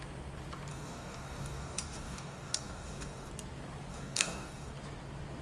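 A few light clicks and small rattles from a wall switch and its wires being handled and worked on. The loudest click comes about four seconds in, over a low steady hum.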